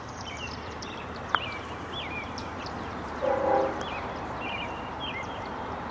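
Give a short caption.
Freight train rolling by with a steady rumble and wheel noise.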